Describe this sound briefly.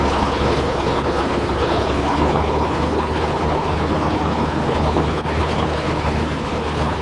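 Single-engine light aircraft's piston engine and propeller drone, heard from inside the cabin.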